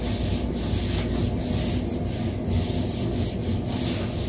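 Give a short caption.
Cloth wiping back and forth across a wooden tabletop, a steady rubbing.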